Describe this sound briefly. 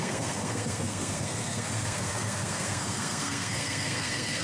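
Meitetsu 100 series electric multiple unit approaching and running past close by.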